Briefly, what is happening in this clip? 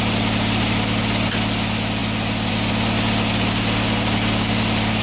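Engine running steadily at a constant speed, with a few faint clicks over it.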